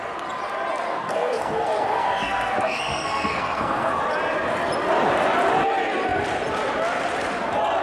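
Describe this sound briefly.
Crowd chatter filling a school gym, with a basketball bouncing on the hardwood and short high sneaker squeaks during play.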